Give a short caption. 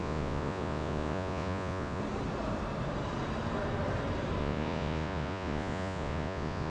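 Steady, even background hum of a large indoor shopping mall, with no distinct events.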